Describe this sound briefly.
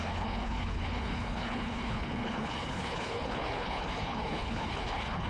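Riding noise from a bicycle on a canal towpath: a steady low rumble with wind on the microphone.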